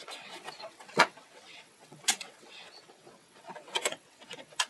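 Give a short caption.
Irregular clicks, taps and rustling as a trunk-release cable and its plastic clips are handled and pushed into place along the underside of a Honda Civic's steel trunk lid.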